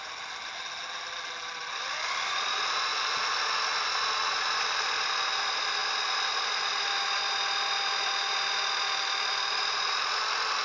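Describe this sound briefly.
Electric drill boring a hole through an aluminum plate.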